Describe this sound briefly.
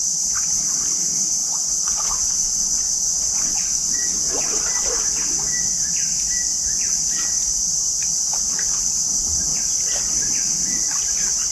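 Mangrove swamp ambience: a steady, high-pitched drone of insects runs throughout, over scattered soft clicks and the drips and light splashes of kayak paddles.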